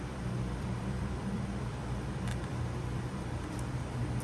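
Steady low background hum with no change in level, and a few faint light clicks in the second half.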